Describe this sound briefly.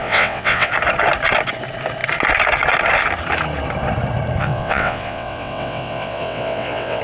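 Muffled underwater sound at a crab net on the seabed.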